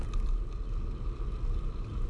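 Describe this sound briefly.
Wind buffeting the microphone of a camera riding on a moving bicycle, with a low rumble from the tyres on the path.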